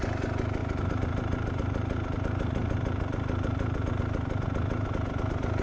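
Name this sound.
motorcycle engine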